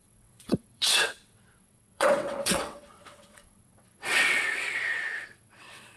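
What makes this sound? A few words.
breathing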